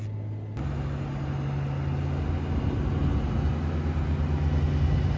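Vehicle engine running steadily. About half a second in, the sound switches abruptly to a louder, deeper engine that grows a little louder over the next few seconds.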